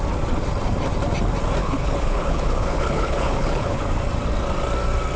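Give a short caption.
Yamaha XTZ 150 motorcycle being ridden, its single-cylinder engine running steadily under a loud, even rush of wind and road noise.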